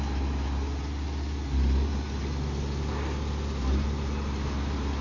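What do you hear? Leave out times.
Heavy construction machine's diesel engine running steadily at a low, even pitch.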